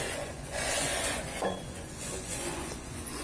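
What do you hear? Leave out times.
Plastic latches of a hard Bosch tool case clicking open.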